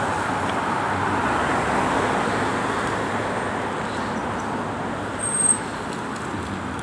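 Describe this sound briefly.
Road traffic at a street intersection.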